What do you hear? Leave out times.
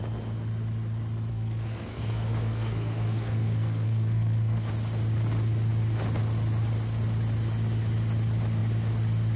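Steady low drone of a riverboat's diesel engines running at cruising speed, over a broad rushing of wind and water spray.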